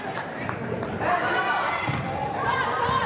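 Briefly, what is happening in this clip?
Volleyball rally in a gymnasium: the ball is struck sharply several times as players pass and set it, over the continual shouting of players and spectators, echoing in the hall.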